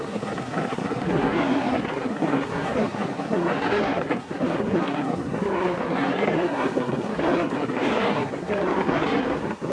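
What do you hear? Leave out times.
Wind buffeting the camera's microphone: a steady loud rush that swells and drops in irregular gusts.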